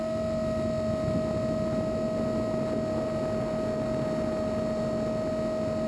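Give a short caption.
Blade 450 X electric RC helicopter heard from its onboard camera: the brushless motor and drive gears give a steady high whine, with the rotor's rushing air noise underneath.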